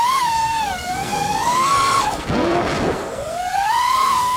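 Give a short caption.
FPV quadcopter's brushless motors whining, the pitch sliding up and down with the throttle.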